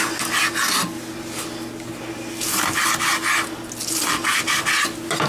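Kitchen knife cutting lime halves into pieces on a cutting board: short sawing strokes through the rind and taps of the blade on the board, in a few separate bursts.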